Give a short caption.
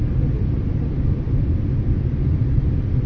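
Steady low rumble inside the passenger cabin of a Boeing 787-8 airliner in flight on its approach to landing: engine and airflow noise.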